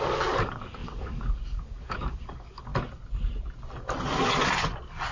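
A plastic LEGO model being slid and turned on a wooden desk: rubbing and scraping of the bricks' base against the wood in several swells, with a few light clicks and knocks of plastic.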